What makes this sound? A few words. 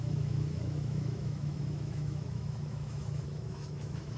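engine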